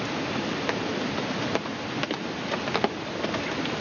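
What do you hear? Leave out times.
Outdoor ambience.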